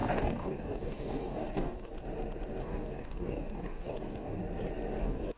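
A sudden loud bang of a car collision, then the steady road and engine noise of the dashcam car driving on. It cuts off abruptly about five and a half seconds in.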